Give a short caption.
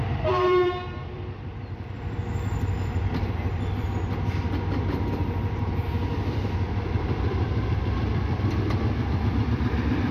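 Sri Lanka Railways M6 class diesel locomotive running with a steady low engine drone as it moves slowly along the track.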